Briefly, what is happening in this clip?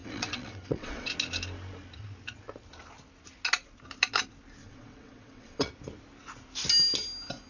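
Scattered metal clicks, knocks and clinks of a ring spanner working the bolt that holds a blade to a Honda HRJ216 lawn mower's steel blade disc, and of the blade being handled.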